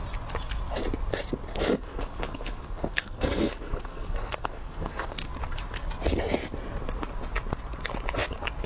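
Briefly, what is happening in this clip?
Eating sounds from mouthfuls of whipped-cream cake taken by the spoonful: wet mouth smacks and chewing clicks, irregular and continual.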